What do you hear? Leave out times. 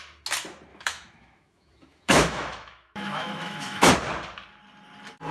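Three shots from a large-calibre bolt-action service rifle, each with a ringing echo tail.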